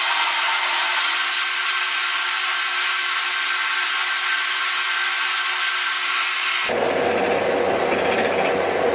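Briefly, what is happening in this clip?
Raglan 5-inch lathe running under power during a screwcutting test, a steady mechanical whir with a high whine from its drive and gearing.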